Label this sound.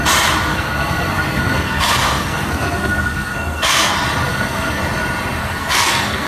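steam locomotive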